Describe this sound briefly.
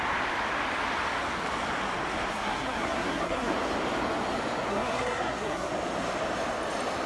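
Boeing 777 airliner's jet engines rumbling steadily as it lands and rolls out along the runway.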